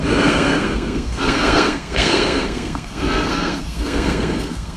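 A person breathing heavily through the nose close to the microphone: about five noisy breaths in and out, roughly a second apart.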